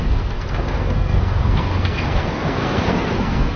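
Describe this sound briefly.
Wind buffeting the microphone over the rush of rough sea breaking and foaming along the hull of a heeled sailboat under way. The noise runs steadily, with small swells as the waves pass.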